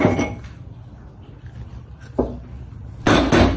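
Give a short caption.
Metal parts of a John Deere Gator CVT drive clutch knocking and clinking as the clutch is taken apart by hand. The knocks are irregular.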